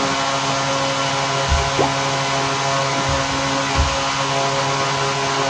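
Steady electrical mains hum with a faint hiss, with a few faint low thuds in the middle.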